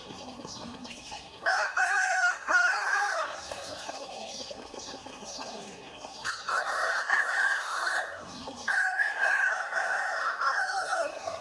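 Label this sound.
rooster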